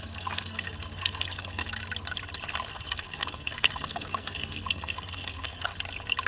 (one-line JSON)
{"title": "Genappe, Belgique - Spring", "date": "2017-04-09 14:40:00", "description": "A small spring flowing from the ground near the Ry d'Hez river.", "latitude": "50.58", "longitude": "4.49", "altitude": "128", "timezone": "Europe/Brussels"}